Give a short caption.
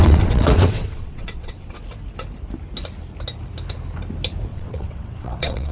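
Firefighting gear being handled at a fire truck.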